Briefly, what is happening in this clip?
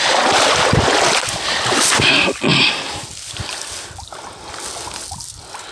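Water streaming and dripping off a wet cast net as it is hauled out of the water.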